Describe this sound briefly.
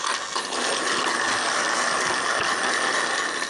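Battery-powered Trackmaster Kevin toy running along plastic track.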